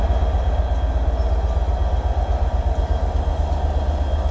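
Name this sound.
train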